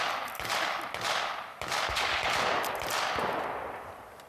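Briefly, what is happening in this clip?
Gunshots fired in quick strings, each shot trailed by an echo.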